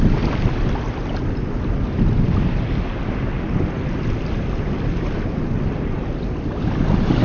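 Small ocean waves breaking and running up the sand in a steady wash of surf, swelling louder near the end as another wave comes in. Wind rumbles on the microphone underneath.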